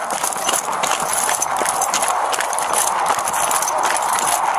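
Footsteps crunching on rough ground at a quick, even pace, with the gear on the wearer's body rattling at each step, heard through a body-worn camera over a steady rushing noise.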